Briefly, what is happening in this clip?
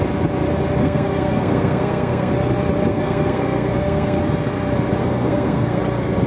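Motorcycle engine running steadily at an even pitch while riding.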